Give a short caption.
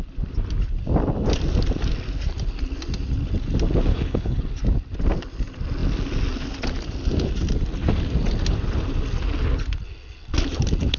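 Mountain bike descending a dirt trail at speed.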